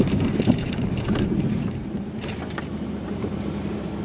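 Small car's engine running at a low idle, heard from inside the cabin, with a few light rattles and clicks.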